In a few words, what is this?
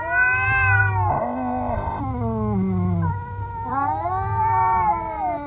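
cat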